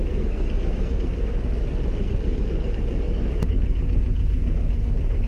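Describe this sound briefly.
Sailboat's inboard diesel engine running steadily with a deep, low rumble while the boat motors slowly through the lock.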